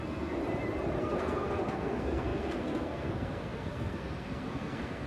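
Steady rumbling noise of a moving vehicle that carries the microphone, with a faint thin squeal about a second in.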